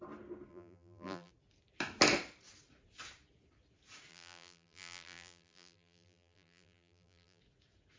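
Folded metallic edible paper crinkling and rustling as it is handled, with a sharp clatter about two seconds in as a pair of kitchen scissors is set down on the table, then a few more short spells of crinkling.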